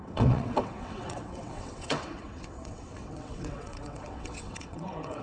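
Jaguar XF boot latch releasing at the touch of the boot button: a loud clunk about half a second in, a smaller click right after, and another click about a second and a half later as the boot lid opens.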